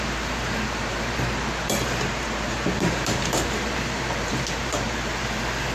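A metal ladle clinking lightly against a stainless steel soup pot as it stirs, about six taps over three seconds starting one and a half seconds in, over a steady hiss.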